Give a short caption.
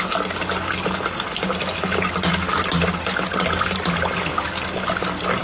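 Water running and trickling through a blocked sewer drain chamber.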